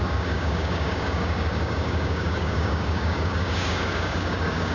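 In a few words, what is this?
locomotive engine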